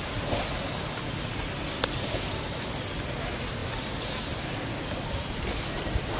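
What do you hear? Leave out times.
Insect chorus.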